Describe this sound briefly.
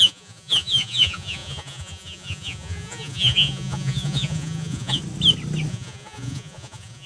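Muscovy duck and young chickens feeding from the ground: rapid, irregular sharp taps and clicks of beaks pecking and dabbling at food.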